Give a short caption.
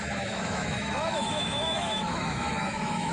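Several men's voices talking over one another, with a motorcycle engine running steadily underneath.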